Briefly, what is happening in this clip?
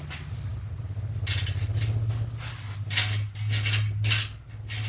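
Irregular metallic clicks and clatter of hand tools working at a bicycle's rear hub axle.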